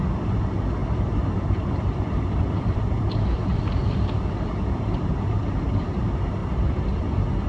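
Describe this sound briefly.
Steady low rumble of a car moving slowly on a snowy road, its engine and tyres heard from inside the car, with a few faint light ticks.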